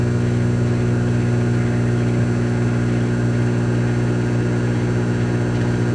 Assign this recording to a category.
Sound effects > Objects / House appliances